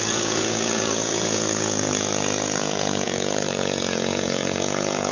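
Small 6.5–8.5 hp single-cylinder engines of ketinting longtail racing boats, running at full throttle. The steady high-revving drone shifts slightly in pitch partway through.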